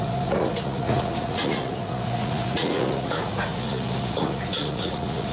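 Stir-frying in a wok: food sizzling while a metal spatula scrapes and clanks against the pan at irregular intervals, over a steady low hum.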